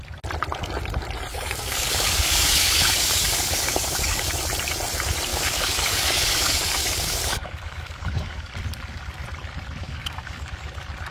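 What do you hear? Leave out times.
Water splashing and sloshing in a steel bowl as a whole raw chicken is lifted, dunked and rubbed by hand, with many small wet squelches.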